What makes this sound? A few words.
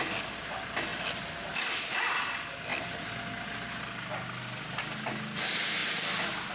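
hiss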